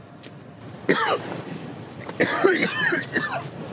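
A man coughing: one cough about a second in, then a longer run of coughs from about two and a half seconds in.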